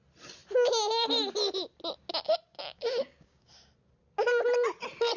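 A 20-month-old toddler laughing in two high-pitched bouts, the second starting about four seconds in.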